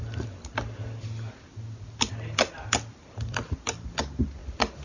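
Thick white slime being poked and pressed with the fingers, giving a run of sharp clicking pops, about seven of them, most between two and five seconds in.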